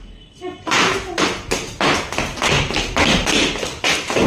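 Quick, even footsteps on a hard tiled floor, about three steps a second, starting about a second in.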